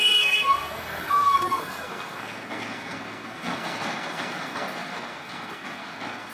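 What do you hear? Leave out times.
Busy street traffic with vehicle horns honking.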